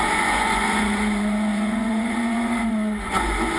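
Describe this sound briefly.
Race car engine heard from inside its stripped, roll-caged cabin at racing speed.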